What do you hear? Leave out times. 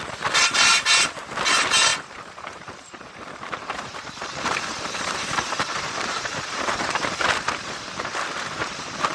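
Wind buffeting a microphone held out of a moving bus window, over the rushing road noise of the bus at speed.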